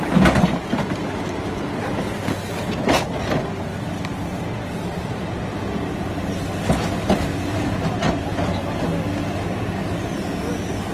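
MST M300LC crawler excavator's diesel engine running steadily, with the hydraulics working as it swings and travels over loose stones. Sharp knocks of the steel bucket and tracks on rock come about half a second in, again around three seconds in and lighter ones later.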